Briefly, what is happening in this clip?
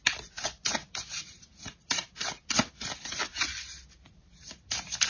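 A deck of tarot cards being shuffled and handled by hand: a quick run of light card clicks and flicks.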